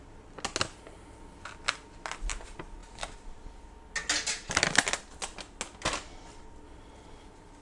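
Kitchen handling sounds: scattered sharp clicks and taps as salt is spooned from a measuring spoon into glass canning jars. About halfway through comes a denser run of clicks and rustling, and paper-towel rustling follows near the end.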